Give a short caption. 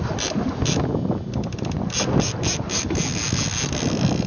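Lever-drag fishing reel's drag buzzing as a hooked halibut takes line: a few short spurts.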